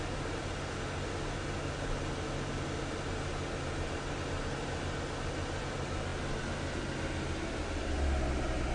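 Steady running sound of a BMW 633 CSi straight-six idling with its air conditioning on and the blower running, a low hum under a steady hiss, heard from inside the car. The low hum grows somewhat louder near the end. The system, retrofitted to R134a, is cooling and holding about 40° supply air.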